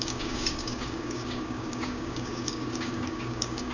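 Galvanized steel wire being bent and handled by hand, giving faint scattered light clicks and ticks over a steady low hum.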